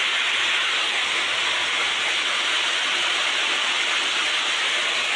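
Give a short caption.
Soybeans sliding down the sheet-metal chutes of a spiral seed separator as they are graded, a steady hissing rush of grain on metal.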